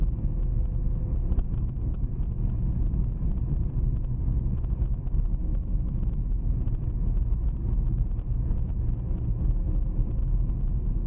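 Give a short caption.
A car driving: a steady low rumble of engine and road noise that holds even throughout, with no impact or crash.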